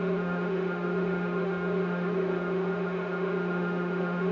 This is the biggest dump of Belgium. A big pump is extracting gas from the garbages. The recorder is placed into the pump snail form.